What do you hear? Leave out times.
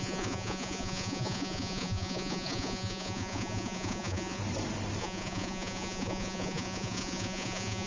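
Diced celery, onion and carrot sizzling in a frying pan, with a wooden spatula stirring and scraping through them, over a steady low hum.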